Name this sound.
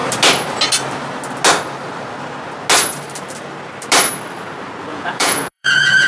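hammer on anvil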